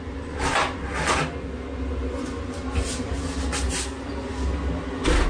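Metal baking tray being slid out of an oven and handled: a few light clicks and clinks, then one sharp knock near the end. A kitchen extractor hood hums steadily underneath.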